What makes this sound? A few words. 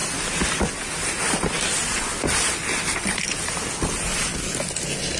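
footsteps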